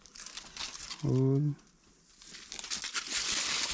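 Dry leaves and undergrowth rustling and crackling from about three seconds in, as a newborn calf is caught in the brush. Earlier comes a single short, steady-pitched call lasting about half a second.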